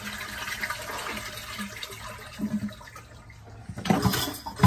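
Toilet flushing with its water supply shut off, so the tank drains into the bowl without refilling: a rush of water that fades away over the first three seconds. Near the end come two sharp knocks, the second the loudest sound.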